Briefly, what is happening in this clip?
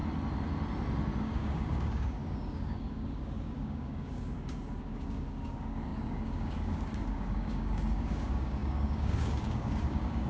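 Cabin noise inside a MAN A23 articulated city bus under way: the diesel engine and Voith automatic gearbox running under a steady low rumble, with road and tyre noise.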